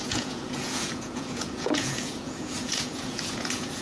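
Stack of paper trading cards being handled and flipped through: light sliding and clicking of card against card, with one sharper tap about two seconds in. A faint steady hum runs underneath.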